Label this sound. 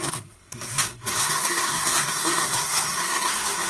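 blender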